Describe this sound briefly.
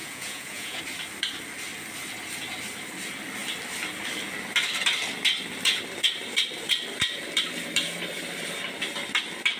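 Metal spatula clanking and scraping against a wok as fried rice is stirred and tossed, over a steady hiss of frying and the gas burner.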